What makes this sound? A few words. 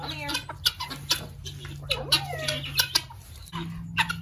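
chicken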